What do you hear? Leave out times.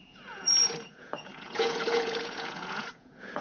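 Engine oil being forced from a hand oil pump into a backhoe loader's final drive: soft gurgles and squelches.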